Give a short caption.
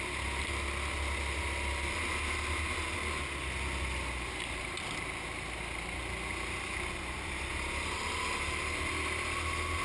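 Racing go-kart's small engine running hard around an indoor track, its pitch rising and falling, easing briefly several times as the kart takes corners, over constant rushing noise.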